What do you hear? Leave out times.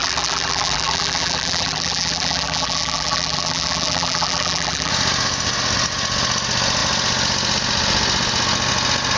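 2010 John Deere Z920A zero-turn mower's 26 HP Kawasaki V-twin gas engine running steadily as the mower drives.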